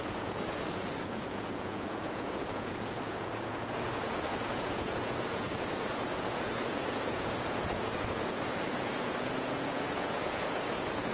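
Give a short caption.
Motorcycle on the move: steady wind rush on the microphone covers most of the sound, with the engine heard underneath.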